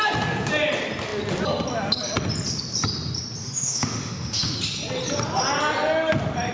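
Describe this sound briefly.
Basketball bouncing on a hardwood gym floor during play, with players' indistinct shouts and calls echoing in the large gym.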